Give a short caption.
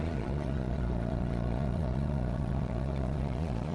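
Golf cart driving along a street: a steady motor drone with several held tones over rumbling road noise.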